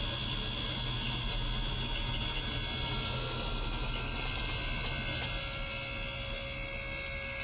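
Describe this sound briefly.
Small liquid pump running steadily, circulating water through tubing into a beaker.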